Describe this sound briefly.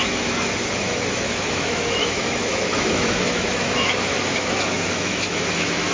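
Steady workshop machinery noise: a continuous hiss over a low hum, with a few faint metallic clinks.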